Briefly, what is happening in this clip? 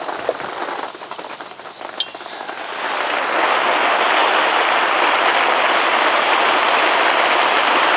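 Dosa batter sizzling on a hot iron tawa.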